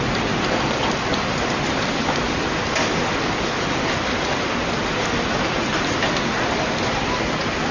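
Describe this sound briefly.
Heavy rain falling, a steady even hiss.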